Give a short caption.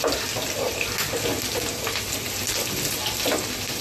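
Chopped onion frying in hot oil in a nonstick pan: a steady sizzle with scattered crackles and pops. A wooden spatula stirs it now and then, with occasional clicks against the pan.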